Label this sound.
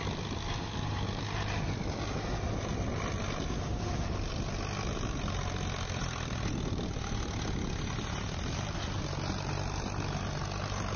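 tractor engine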